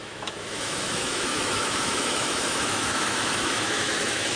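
Nissan Xterra's 4.0-litre V6 idling steadily, growing louder and clearer about a second in as the hood comes open over it. This engine noise is described as very common in the Xterra and in the Nissan Frontier, which shares the engine.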